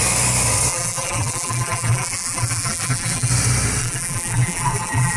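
Small boat's outboard motor running steadily under way, a low drone under a constant hiss of wind and water.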